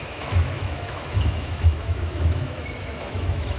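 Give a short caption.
Badminton players' shoes squeaking in short chirps and feet thudding on the court floor during a rally.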